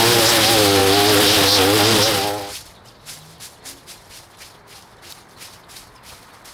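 Small gasoline lawn-equipment engine running with a wavering pitch, then shutting off suddenly a little under two and a half seconds in. After that come light, evenly spaced footsteps, about three a second.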